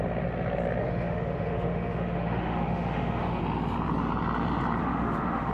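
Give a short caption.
Military helicopter running loudly and steadily overhead, its rotor noise sweeping slowly up and down in pitch as it moves.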